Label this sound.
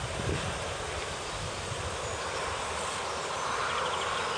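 ambience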